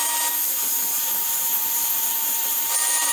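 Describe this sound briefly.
Brushless cordless angle grinder running steadily at speed with a steady whine while a twist drill bit is sharpened against its abrasive disc.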